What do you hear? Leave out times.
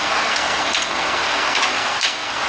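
Hand tools working on the engine case.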